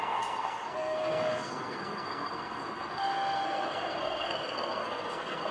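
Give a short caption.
Steady background hubbub of a busy exhibition hall.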